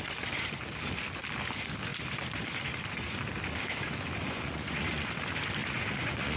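Mountain bike rolling fast down a dirt forest trail: tyres crackling over dirt and dry twigs with many small clicks and rattles, under heavy wind rumble on the microphone, slowly growing louder.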